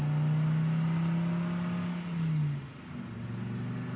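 Car engine pulling away: the engine revs up steadily, drops off just under three seconds in as if shifting gear, then runs on at a lower pitch.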